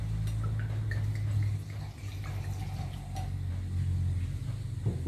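Rosé wine poured from a glass bottle into a wine glass, over a steady low hum. The bottle is set down on a wooden table about four and a half seconds in.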